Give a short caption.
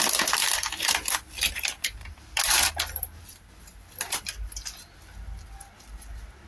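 Clear plastic packet being handled, crinkling and rustling in irregular bursts with short pauses.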